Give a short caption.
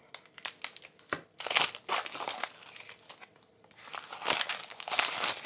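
A pen package being unwrapped by hand: wrapping crinkling and tearing, with small knocks and clicks from handling.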